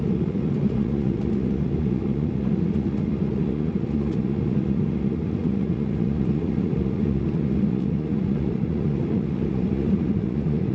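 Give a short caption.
Steady cabin noise inside a Boeing 737-800 taxiing on the ground: a constant low hum from the CFM56 engines at taxi idle.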